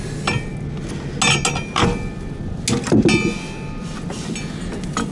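Irregular metallic clinks and clanks of a half-inch breaker bar against the mower's belt tensioner and frame as the tension on the hydro drive belt is released and the belt is slipped off. The loudest clank, with a brief metallic ring, comes a little past two and a half seconds in.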